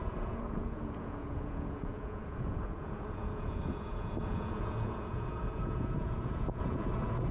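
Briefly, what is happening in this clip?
Road and traffic noise with wind rumbling on the microphone, heard from a moving e-bike on a busy street.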